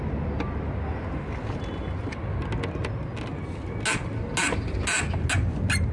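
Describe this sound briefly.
Sharp plastic clicks from a BMW E90's door trim as the armrest pull handle is pulled and worked by hand.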